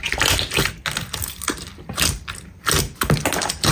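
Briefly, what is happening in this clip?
Slime being squeezed, pressed and poked by hand, giving dense runs of quick sticky pops and crackles in uneven bursts.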